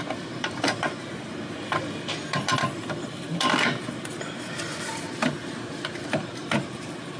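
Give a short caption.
Irregular clicks, knocks and a short scrape from an RV waste valve and its flange hardware being handled and worked into position, over a steady low background noise.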